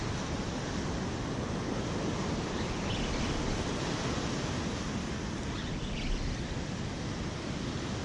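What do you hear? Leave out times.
Ocean surf breaking and washing up a sandy beach in a steady, continuous wash of waves, with wind rumbling on the microphone.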